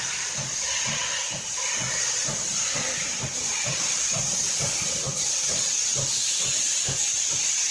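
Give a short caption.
Nickel Plate Road 765, a 2-8-4 Berkshire steam locomotive, approaching with its cylinder cocks open, giving a loud steady hiss of steam that grows louder as it nears, over a regular low beat.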